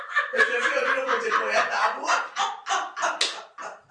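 Two women laughing heartily in short, repeated bursts, with what may be hand claps mixed in.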